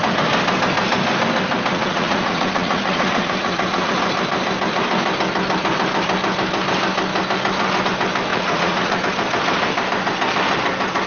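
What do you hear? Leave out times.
Diesel engine of a borewell drilling machine running steadily with a rapid, even chug, turning the V-belt drive to its pulleys and pump.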